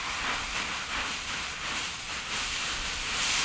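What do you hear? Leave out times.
Dry autumn leaves rustling, with many small crackles, as a child plunges into a leaf pile and moves around in it.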